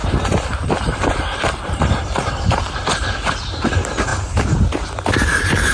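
A runner's footsteps on a dirt and grass woodland path: faint, even footfalls a little under three a second, at an easy running pace.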